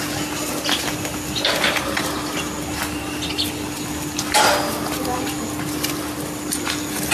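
Puppies suckling at their mother's teats: scattered short wet sucking and smacking clicks, the sharpest about halfway through, over a faint steady hum.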